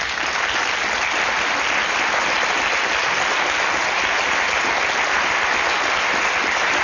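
Studio audience applauding, starting abruptly and holding at an even level.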